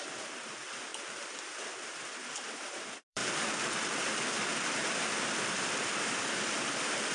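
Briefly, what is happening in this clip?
Steady rushing noise, like running water or rain.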